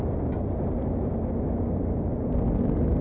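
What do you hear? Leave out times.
Yamaha Ténéré 700 parallel-twin engine running while riding up a gravel track, its pitch rising and falling as the throttle opens and closes.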